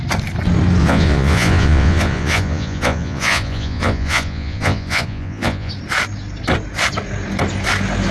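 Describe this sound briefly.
Cleaver chopping the husk of a green young coconut on a wooden board.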